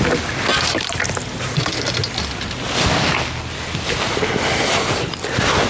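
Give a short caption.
Handling noises at the water's edge: rustling, scattered clicks and knocks, and light water sloshing as a hooked fish is lifted in a landing net and unhooked.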